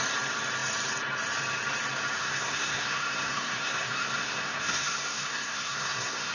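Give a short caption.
Wood lathe running, with a steady rubbing, hissing noise from the spinning wood being worked and a constant motor hum underneath.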